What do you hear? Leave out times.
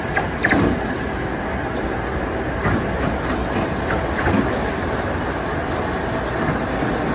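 Horyong PE700 ladder-lift truck running, heard from the top of the extended ladder: a steady mechanical noise with a faint steady hum and occasional small knocks.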